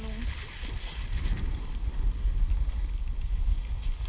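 Wind buffeting the microphone in a steady low rumble aboard a sailboat under sail, with water rushing and splashing along the hull.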